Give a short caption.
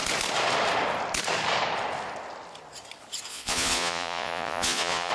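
Shotguns firing at clay targets.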